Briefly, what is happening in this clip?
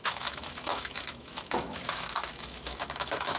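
Broken glass and bottle shards crunching and clinking under bare feet as a man stands and shifts his weight on the pile: irregular sharp cracks and tinkles.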